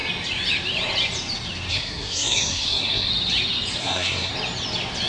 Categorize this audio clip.
Soundscapes > Urban